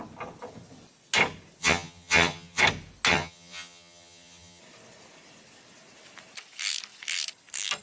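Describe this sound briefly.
Metal knocks and clanks as a steel sluice gate is fitted and bolted into its frame.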